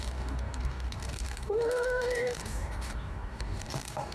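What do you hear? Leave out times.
Clear plastic packaging crinkling and rustling in irregular bursts as hands handle and sort through bagged items in a box.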